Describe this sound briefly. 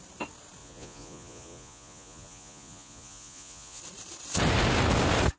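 Stovetop pressure cooker with a weighted whistle valve: a steady hiss of steam that slowly builds.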